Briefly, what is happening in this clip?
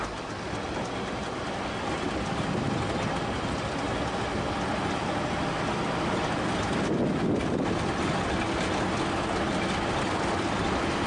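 Cab noise of a Bedford MJ/MK 4x4 truck driving on a dirt road: a steady engine drone and road rumble.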